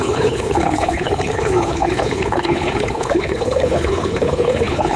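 Orphaned baby elephant suckling milk formula from a bottle, with small wet clicks. Over it runs a long drawn-out tone that wavers slowly up and down.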